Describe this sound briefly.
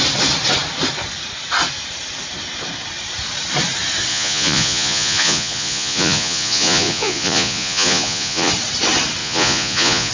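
Steam locomotive exhaust chuffing and hissing. A quick run of beats.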